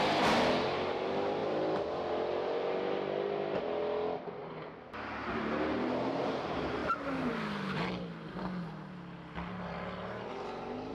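Mercedes-AMG GT R Pro's twin-turbo 4.0-litre V8 through a Fi aftermarket exhaust, loud and under load at first. It dips briefly about four seconds in, the revs fall away about seven seconds in, and it builds again near the end.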